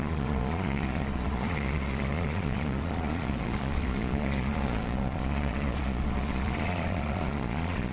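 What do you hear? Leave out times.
Fishing bangka's inboard engine running steadily at constant speed, a low even drone with no change in pitch or level.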